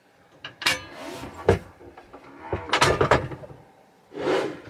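Caravan dinette table being put back together: the laminate tabletop and its metal table leg knocked and scraped into place, a handful of separate knocks and slides, with a softer swish near the end.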